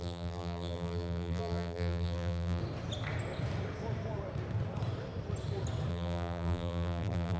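Basketballs bouncing on a gym court amid the overlapping chatter of many voices.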